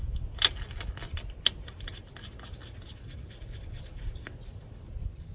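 Fingers scratching and rubbing on the tractor's painted metal housing beside the oil drain hole, with a scatter of small sharp clicks, the two loudest under half a second in and just under one and a half seconds in.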